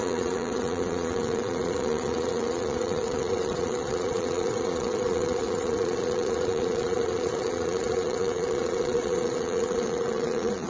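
Richpeace two-head CNC leather sewing machine stitching at a steady speed, a constant whine over the running mechanism; it stops near the end.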